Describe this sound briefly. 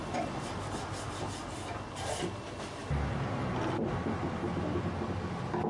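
Steel chisel paring shavings from seasoned cherry wood.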